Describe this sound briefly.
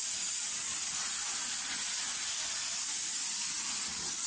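High-pressure water jet from a hose hissing steadily as it sprays and splashes against the steel side of a railway passenger coach.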